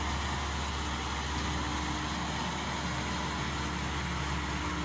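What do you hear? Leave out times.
Maxxi Bimo 102 combine harvester's diesel engine running steadily under way.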